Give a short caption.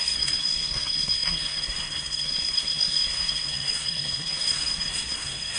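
Steady, high-pitched insect calls holding constant pitch.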